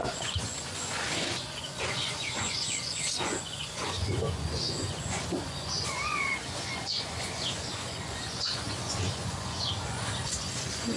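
Outdoor ambience: scattered light knocks and clicks, with brief faint high bird chirps and one short gliding chirp about six seconds in.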